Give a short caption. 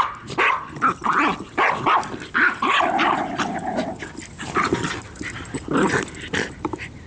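Several Jack Russell terriers barking and growling in rough play over a ball: a rapid run of short, sharp barks, broken by a few longer growls.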